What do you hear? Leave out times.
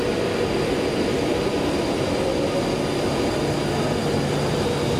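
A train running through the station.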